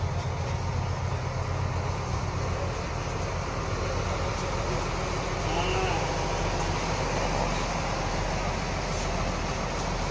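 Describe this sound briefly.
A parked coach bus's diesel engine idling steadily, heard from inside the passenger cabin, with a few short knocks.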